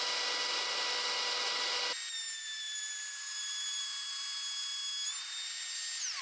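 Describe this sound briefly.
Makita 18V cordless trimmer router mounted in a router table, running with a steady high whine while cutting a rebate in a board.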